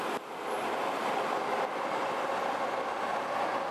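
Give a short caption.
JR commuter train running across an elevated railway viaduct.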